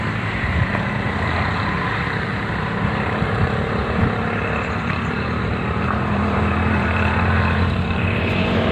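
An engine running steadily at an even speed, a continuous low drone that grows a little louder toward the end.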